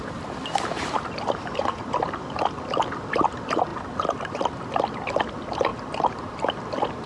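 English Setter lapping water from a bowl: a quick run of wet laps, about three a second, starting about half a second in and stopping just before the end.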